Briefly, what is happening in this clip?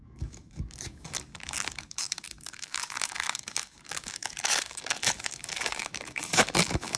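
Foil wrapper of a 1993 Donruss baseball card pack being torn open and crinkled by hand.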